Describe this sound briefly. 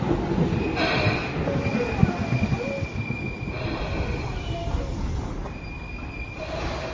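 Tobu Tojo Line ten-car electric commuter train running past and fading away as it recedes.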